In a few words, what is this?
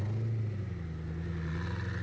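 car engine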